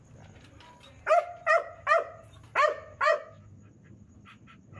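A dog barking five times in quick succession, short fairly high-pitched barks.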